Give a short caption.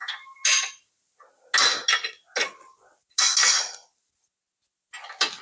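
Short, sharp metallic clicks and clinks in about six irregular clusters, as screws are started into the nose of a Triumph Stag's cast-iron differential.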